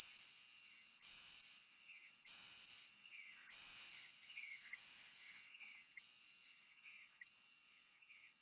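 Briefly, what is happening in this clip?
Audio feedback howl.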